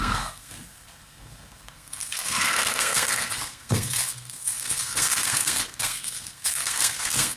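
Thin plastic bags of seed beads crinkling as they are handled, starting about two seconds in, with a few sharp taps as packets are set on the table.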